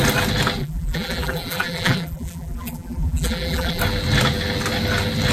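Electric sewing machine stitching a faux leather strap connector onto a bag panel, running in short runs. It stops briefly about half a second in and again for about a second from two seconds in.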